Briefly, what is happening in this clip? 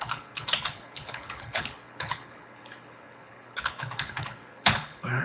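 Computer keyboard being typed on.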